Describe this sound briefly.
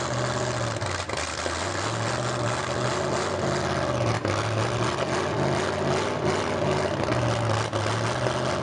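Derby pickup truck's engine being cranked after sitting for a year.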